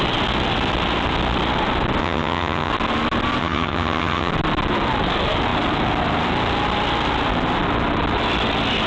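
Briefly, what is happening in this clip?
Go-kart at speed, heard from the driver's seat.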